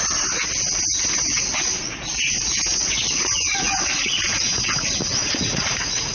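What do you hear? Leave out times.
Steady high-pitched insect chorus with faint scattered ticks and rustles.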